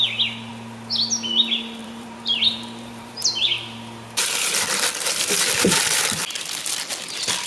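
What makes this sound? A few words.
bird, plastic glove, paper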